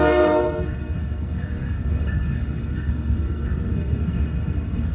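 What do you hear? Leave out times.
Diesel freight locomotives running with a steady low rumble as they approach a grade crossing, sounding a multi-note air horn for the crossing.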